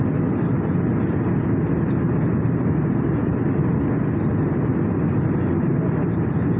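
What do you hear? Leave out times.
Steady cabin noise of an airliner cruising at altitude: an even, deep rush of jet engines and airflow over the fuselage, unchanging throughout.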